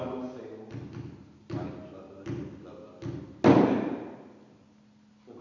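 A man's voice declaiming the closing lines of a cywydd in a rhythmic, percussive delivery, punctuated by sharp thumps. The last and loudest, about three and a half seconds in, rings out and dies away over about a second.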